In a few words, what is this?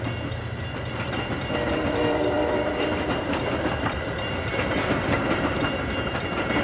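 diesel locomotive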